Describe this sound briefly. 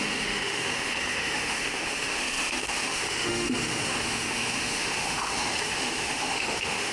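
Battered potato slices (aloo pakora) deep-frying in a pot of hot oil.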